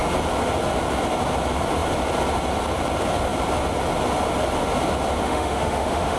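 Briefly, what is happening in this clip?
Steady low rumble of jet engines and rushing air heard from inside a KC-135 tanker in flight.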